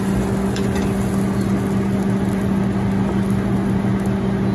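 Steady mechanical hum of a running kitchen appliance, with a faint tap about a second in as a wooden spatula stirs egg mixture in a cast iron skillet.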